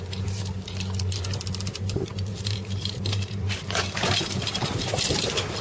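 Handling noise from the camera rubbing and knocking against clothing: a rapid patter of small clicks and scrapes, a little louder near the end. Under it runs the steady low hum of the boat's engine.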